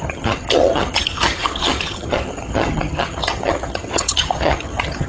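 A person chewing a mouthful of food close to the microphone, in the manner of an eating show: irregular short mouth clicks several times a second, the loudest about half a second in.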